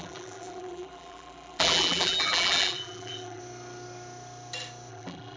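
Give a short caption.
A hydraulic ironworker runs with a steady hum while its shear cuts steel flat bar into small tabs.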